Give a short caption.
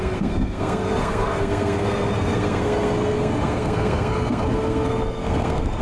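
A JR West 201 series electric train with armature chopper control running: a whine rises slowly and steadily in pitch as the train gathers speed, over the rumble of wheels on rail.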